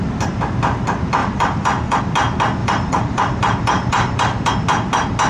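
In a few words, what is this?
hammer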